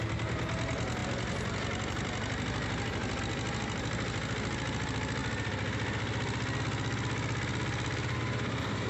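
Small tractor's engine running steadily while it drives along a dirt track, with a rapid even chugging. The sound fades out near the end.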